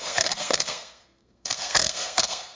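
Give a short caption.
Cordless impact driver driving screws.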